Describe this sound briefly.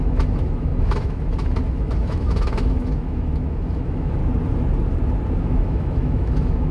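Steady engine and tyre noise of a 1-ton truck cruising at highway speed, heard from inside the cab.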